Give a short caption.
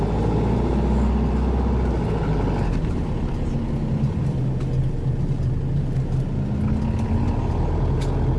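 Hino Liesse II minibus (SDG-XZB50M) running.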